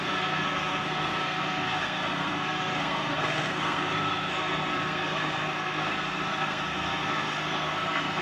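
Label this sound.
wood planer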